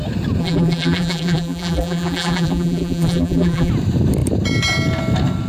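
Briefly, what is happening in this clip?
JCB 3DX backhoe loader's diesel engine running under load as its backhoe bucket drags and scrapes loose soil, with scattered clicks and knocks.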